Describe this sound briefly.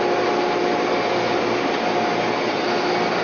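Landis cylindrical grinder running under power: a steady motor whine and hum with a few steady tones that come and go.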